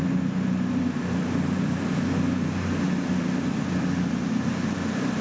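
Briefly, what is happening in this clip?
Class 220 Voyager diesel-electric unit pulling out of the platform and passing close by, its underfloor diesel engines running under power. A high whine over the engine note holds.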